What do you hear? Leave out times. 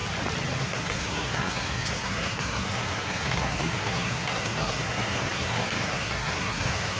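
Steady rain falling on forest foliage, an even hiss throughout.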